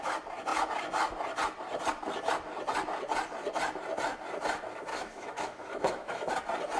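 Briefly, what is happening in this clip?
A No. 5 jack plane set for an aggressive cut, shaving a hardwood board in a rapid run of short rasping strokes, diagonal and across the grain: rough stock removal to hollow the board's centre.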